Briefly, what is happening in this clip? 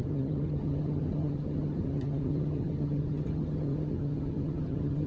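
Steady low rumble of cabin noise inside an Embraer E175 airliner climbing after takeoff: its two GE CF34-8E turbofan engines at climb power, mixed with the rush of air over the fuselage.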